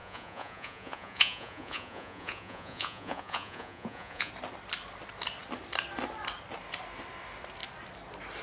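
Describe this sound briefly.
Close-up chewing and crunching of small whole curried fish eaten with rice by hand: a steady run of wet mouth clicks and crisp crunches of the small fish.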